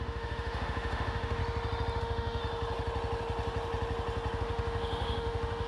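Yezdi Roadster's single-cylinder engine running at low, steady revs with even exhaust pulses as the bike pulls over. A steady hum sounds alongside it.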